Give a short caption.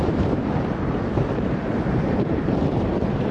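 Jet engines of an Airbus A321neo running steadily as it rolls along the runway, heard as an even rushing noise mixed with wind buffeting the microphone.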